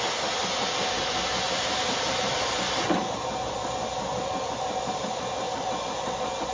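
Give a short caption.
Steam locomotive hauling a train of carriages away.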